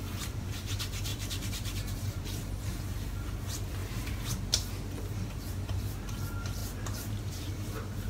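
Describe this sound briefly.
Hands rubbing aftershave balm into freshly shaved skin of the face and neck, a soft skin-on-skin rubbing.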